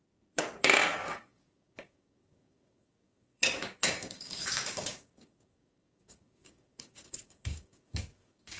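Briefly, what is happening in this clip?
Small wooden pieces clattering and knocking on a hard surface in a few short bursts.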